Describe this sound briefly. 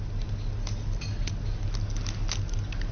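Eggs being cracked into a ceramic bowl, with a metal spoon clinking against shell and bowl: scattered sharp taps and clicks over a steady low hum.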